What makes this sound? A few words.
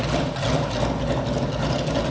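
car engine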